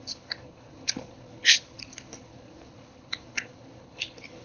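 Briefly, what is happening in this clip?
Pages of a paperback project book being flicked through and handled: quiet, short crisp paper rustles and flicks.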